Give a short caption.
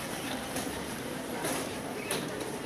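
Airport baggage carousel running with a steady rumble and a few light clacks, under the chatter of the waiting crowd.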